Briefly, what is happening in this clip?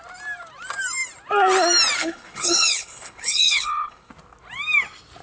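Newborn kittens mewing in short, high, thin calls that rise and fall in pitch, about nine of them.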